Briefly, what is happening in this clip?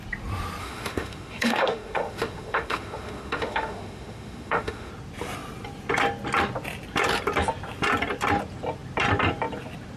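Ratchet mechanism being worked.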